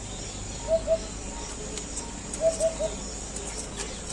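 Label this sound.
bird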